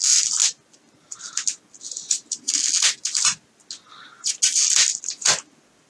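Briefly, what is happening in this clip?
Hands working the foam of a model wing: irregular scratchy, crackling bursts with sharp clicks, as foam is picked out and parts are pressed into the pocket.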